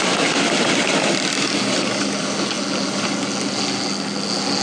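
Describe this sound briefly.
Model freight train rolling past on layout track: the wagons' wheels clatter steadily with small clicks over the rail joints.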